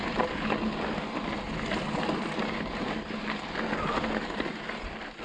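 Hardtail mountain bike rolling fast down a dry dirt trail: steady tyre noise on dirt with frequent small rattles and knocks from the bike.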